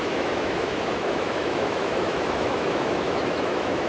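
Surf breaking on a beach: a steady, even wash of noise with no single wave standing out.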